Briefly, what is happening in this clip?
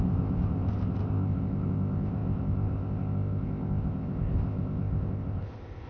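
Steady engine drone and road rumble heard inside a moving city bus, with a constant low hum.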